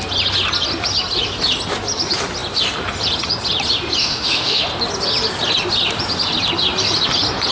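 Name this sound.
birds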